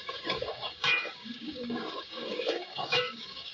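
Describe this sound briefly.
A metal slotted skimmer stirring liquid in a metal cooking pot, scraping and knocking against the pot's sides and bottom. There are a few sharp ringing clanks between the softer scrapes.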